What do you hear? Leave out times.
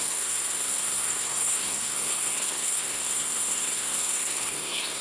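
Insect chorus: a steady high-pitched drone, with a lower chirping trill breaking in several times.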